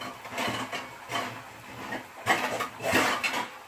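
Metal kitchenware clattering and clinking in a string of knocks, loudest about two and a half to three and a half seconds in: a steel pan lid being fetched from among the pots to cover the pan.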